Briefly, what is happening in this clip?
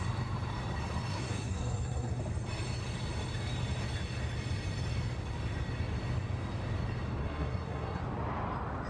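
Freight cars of a CSX manifest train rolling past, a steady low rumble of wheels on rail.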